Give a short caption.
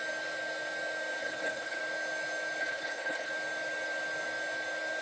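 Handheld craft heat gun running steadily, blowing hot air onto an inked paper tag: an even rush of air with a steady motor whine.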